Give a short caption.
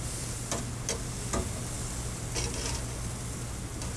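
Lobster tails and vegetables sizzling in a wire grill basket over charcoal, with scattered sharp clicks of metal tongs against the wire mesh.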